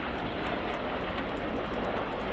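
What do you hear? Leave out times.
Formation of BAE Hawk T1 jets flying past with their engines running, a loud steady jet roar with no breaks.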